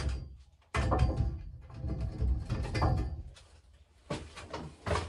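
Handling noises in several irregular short spells, rustling with light knocks and bumps. No saw is running.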